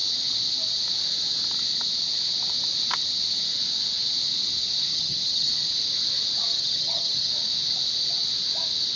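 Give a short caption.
Insect chorus at dusk.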